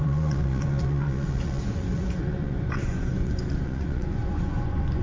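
Low, steady rumble of a car's engine and running gear heard from inside the cabin as the car rolls slowly forward.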